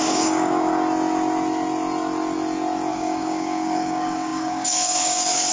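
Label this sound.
spray gun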